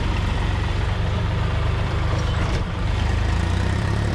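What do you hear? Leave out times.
Old tractor's diesel engine running steadily under load, pulling a stubble plough, heard from the driver's seat.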